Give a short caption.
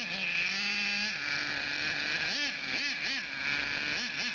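Axial .28 two-stroke nitro glow engine of an HPI Savage X monster truck running at a high-pitched whine, revving up and down repeatedly as the truck is driven. A lower engine note also runs beneath it.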